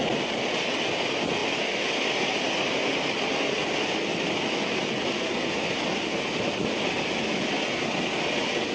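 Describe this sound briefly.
Low-noise firework fountain spraying sparks with a steady hiss.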